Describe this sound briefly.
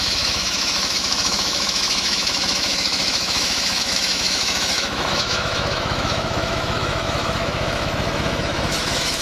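Homemade circular sawmill ripping mahogany logs into rafter stock: the large saw blade and its drive running steadily as the blade cuts through the wood, with the tone shifting a few times as the cut changes.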